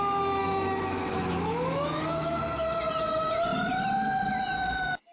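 Fire truck siren sounding as the truck drives past. Its pitch sinks slowly, climbs about one and a half seconds in and then holds high, over the low rumble of the truck. The sound cuts off suddenly about five seconds in.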